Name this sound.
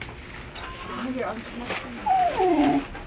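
dog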